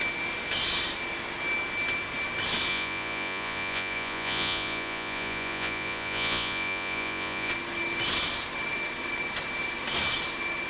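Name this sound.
factory machinery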